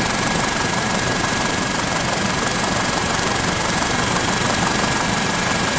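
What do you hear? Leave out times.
Helicopter cabin noise: a steady dense rush of engine and rotors, with a high steady whine over it.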